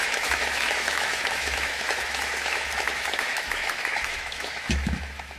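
Audience applauding, a dense patter of many hands clapping that dies away near the end. A single low thump comes about four and a half seconds in.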